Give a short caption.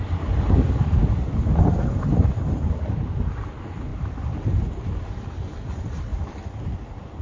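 Wind buffeting the microphone of a moving vehicle, over a low rumble of road noise.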